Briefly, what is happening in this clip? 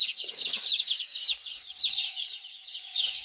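A brooder full of chicks peeping.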